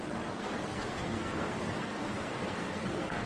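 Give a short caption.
Creek water rushing steadily through a shallow, rocky riffle.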